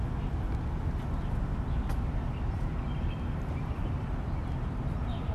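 City street background: a steady low rumble of road traffic, with a few faint clicks.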